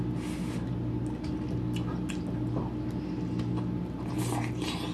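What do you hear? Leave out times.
Wet chewing and mouth clicks from eating garlic smoked sausage coated in Cajun butter sauce.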